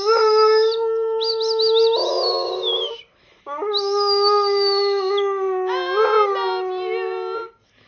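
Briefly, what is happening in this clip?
A dog howling: a string of long, drawn-out howls that rise and fall in pitch, each broken off by a short pause.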